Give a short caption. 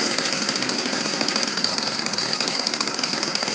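Small 25cc Homelite two-stroke string-trimmer engine running on a friction-drive bicycle, its roller spinning the raised rear wheel.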